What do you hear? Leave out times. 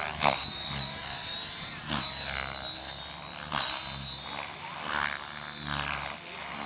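Radio-controlled model helicopter in flight, its motor and rotors giving a steady high whine over a rushing rotor noise, the pitch wavering as it manoeuvres.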